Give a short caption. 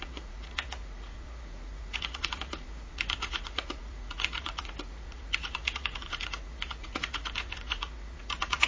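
Touch-typing at about 50 words per minute on a Cherry G80-3000S TKL keyboard with Cherry MX Brown tactile switches, PCB-mounted without a plate, and ABS keycaps. The keystrokes come in quick runs of clacks, broken by a couple of short pauses.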